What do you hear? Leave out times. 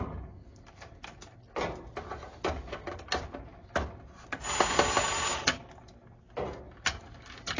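Ryobi cordless drill/driver running in short bursts to back out the Phillips screws holding an oven control board.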